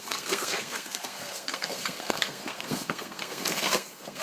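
Irregular patting thumps and scuffs of crawling on a hard wooden floor, mixed with rustling from the jostled phone.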